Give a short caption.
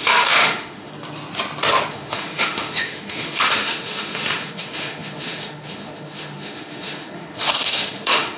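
Packaging being handled: a cardboard box and a foil blister strip of softgel capsules give scattered crinkles and light knocks.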